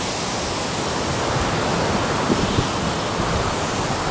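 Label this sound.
wind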